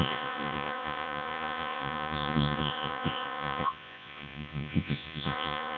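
A steady buzz with an unchanging pitch. It stops abruptly about four seconds in and comes back a second and a half later. Faint low bumps and knocks sound throughout.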